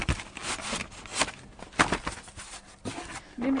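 A studio reel-to-reel tape editing machine being handled: a run of separate clicks and knocks from its controls and reels, with a low thump right at the start.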